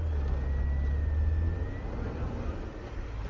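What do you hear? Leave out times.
Jeep Wrangler JK's 3.6-litre V6 engine pulling under load as the Jeep climbs forward out of deep snow.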